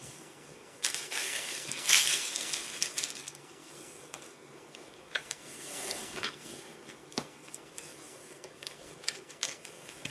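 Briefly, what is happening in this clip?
Cardboard packaging and a paper target being handled and moved on a wooden table: rustling and crinkling in a few short bursts, with scattered light taps and clicks.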